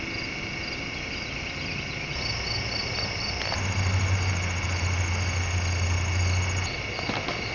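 Crickets or similar insects chirping in steady, fast-pulsed trills. A low hum joins for about three seconds in the middle, and a sharp knock comes near the end.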